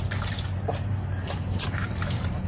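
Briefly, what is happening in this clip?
Wet dripping and squelching of marinade as handfuls of marinated pork trotter pieces and vegetables are lifted from a bucket and packed into a bamboo tube, with many small scattered clicks and splashes.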